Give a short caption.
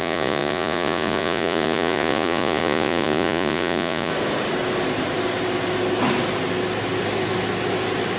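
Wood-Mizer LT70 Wide band sawmill running steadily as its band blade saws through a squared cant, a loud even machine noise with a steady hum underneath.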